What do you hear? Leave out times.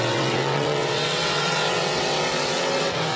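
Car engine running on a chassis dynamometer with the driven wheels spinning the rollers.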